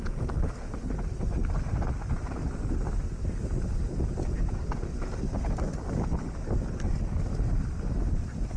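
Wind buffeting a handlebar-mounted camera's microphone as a mountain bike rolls fast down a dirt trail, with tyres rumbling and many short rattles and knocks from the bike over bumps.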